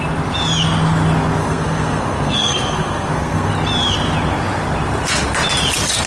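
A small bird repeating a short, high, downward-slurred chirp every second or two over a low steady hum. A few sharp clicks and knocks come about five seconds in.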